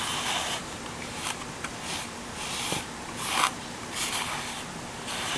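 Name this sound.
pet brush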